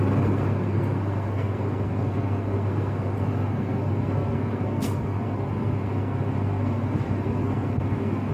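Ice cream machine running with a steady low electric hum from its belt-driven motor and compressor. A sharp click about four and a half seconds in and a knock near the end.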